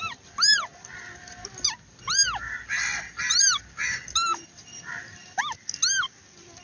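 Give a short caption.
Newborn kittens mewing over and over in short, high-pitched cries while being washed in water.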